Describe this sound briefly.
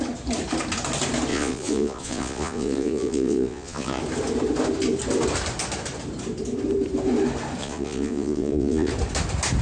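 Racing pigeons cooing: low, throbbing coos repeated in several phrases.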